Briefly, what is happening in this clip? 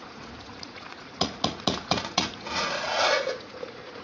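Rice and beef broth bubbling in an aluminium pot, a steady hiss with faint ticks.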